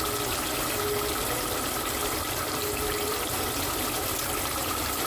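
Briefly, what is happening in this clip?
Tomato stew simmering in a pot: a steady low bubbling, with a few small clicks.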